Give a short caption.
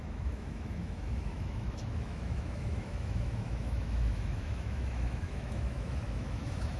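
Steady low rumble of road traffic, with cars, vans and a double-decker bus driving past.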